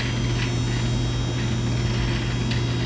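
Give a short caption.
Power Mac G4 booting, its original hard drive and fans giving a steady low hum with faint thin whines above.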